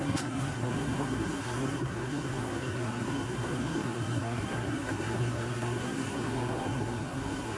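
Rubber-tyred automated people-mover train running through a tunnel, heard from inside the car: a steady low rumble with faint, even tones above it.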